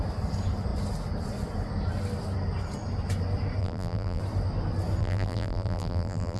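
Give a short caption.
Steady outdoor background: a low hum with a constant thin high-pitched tone over it, and a few faint ticks.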